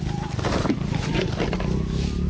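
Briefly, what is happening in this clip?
Wind buffeting the microphone as a low rumble, with rice plants rustling as they are brushed aside. There are a few sharp clicks.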